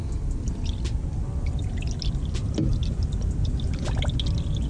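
Green 50-50 antifreeze coolant being poured from a plastic gallon jug into a car's radiator filler neck, refilling the cooling system after a thermostat replacement. One short knock nearly three seconds in.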